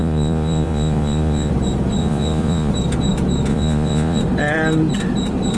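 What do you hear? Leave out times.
Air-cooled flat-four engine of a 1977 Volkswagen campervan running under way, heard from inside the cabin as a steady low drone with road noise, its pitch rising and falling a little with speed.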